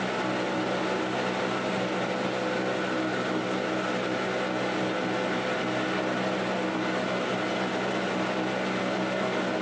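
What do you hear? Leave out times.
A 50-litre bowl cutter running, its knives spinning through meat emulsion in the turning bowl: a loud, steady machine hum carrying several steady tones.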